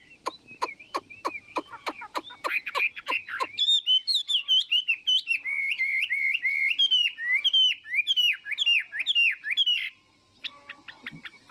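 A songbird singing: a run of sharp clicking calls, about three or four a second, then a fast string of repeated high chirps that stops abruptly about ten seconds in.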